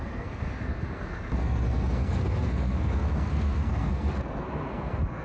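Passing road traffic: a steady mix of car engines and tyre noise, turning into a heavier low rumble about a second in.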